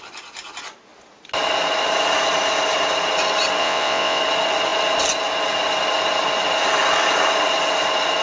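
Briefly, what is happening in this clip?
Lathe running under a variable frequency drive with a steady, high whine, while a lathe tool bit takes a continuous scraping cut on the spinning workpiece.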